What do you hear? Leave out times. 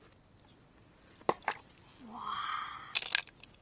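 A freshwater pearl mussel and its pearls being handled.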